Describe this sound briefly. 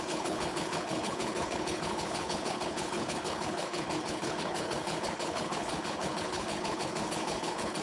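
CNY E960 computerized embroidery machine stitching a design, its needle running in a fast, even rhythm at a constant level.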